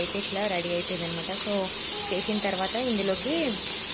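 Fish steaks frying in oil in a shallow pan, a steady sizzle under a voice talking.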